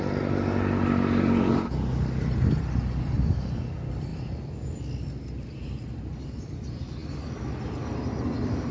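An engine running steadily, which cuts off abruptly about one and a half seconds in, followed by a low rumble that slowly fades.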